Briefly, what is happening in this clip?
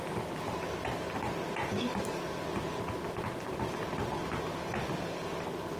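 A dog chewing at a fabric toy, its teeth making faint, irregular sharp clicks.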